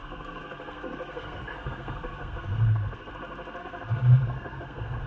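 Underwater camera housing jerked through the water as the jig below it is worked, giving three low, muffled thumps about a second and a half apart over a steady low hum.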